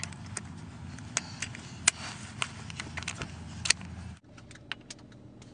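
Low steady rumble of a car interior with scattered sharp clicks and rattles; the rumble cuts off suddenly about four and a half seconds in, leaving only a few faint clicks.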